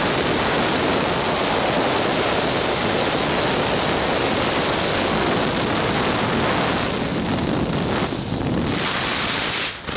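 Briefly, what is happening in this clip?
Loud, steady rushing wind buffeting the microphone of an open-cockpit flexwing microlight trike in flight.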